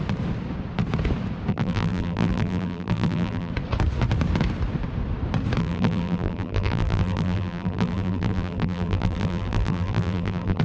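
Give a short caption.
Aerial firework shells bursting in a rapid, continuous barrage.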